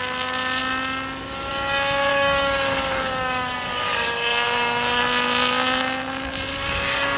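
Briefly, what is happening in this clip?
HD-750 electric RC model helicopter on a 12-cell LiPo flying 3D aerobatics. The whine of its rotor and motor glides up and down in pitch, with a rushing blade swish, and it swells and fades several times as it manoeuvres.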